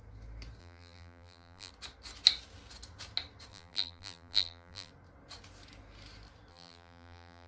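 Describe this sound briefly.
Plastic brake mechanism on a pram's rear axle clicking as its spring-loaded locking pins are worked back and forth by hand, in several quick runs of sharp clicks.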